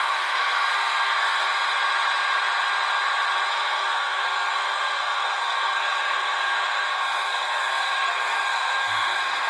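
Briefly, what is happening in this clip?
H0-scale Roco EDK 750 model railway crane running with a steady whirring hum that carries a thin steady tone.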